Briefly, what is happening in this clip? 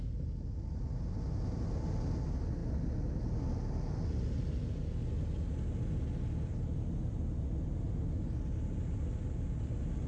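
Pitts S-1S biplane's piston engine and propeller droning steadily, heard from inside the open-framed cockpit with wind rushing past.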